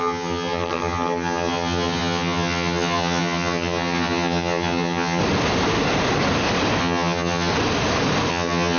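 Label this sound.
train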